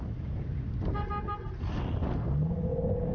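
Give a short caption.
Toyota FJ Cruiser's 4.0-litre V6 running.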